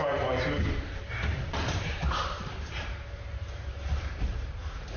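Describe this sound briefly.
Grappling on foam gym mats: scuffing and thuds of feet and bodies.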